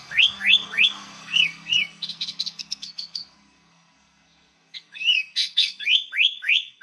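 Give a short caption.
Sooty-headed bulbul singing.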